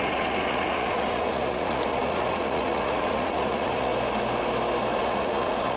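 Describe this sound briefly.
Tschudin HTG-400 cylindrical grinder running steadily, its grinding spindle and hydraulics going, as the automatic plunge infeed brings the wheel down to zero for spark-out.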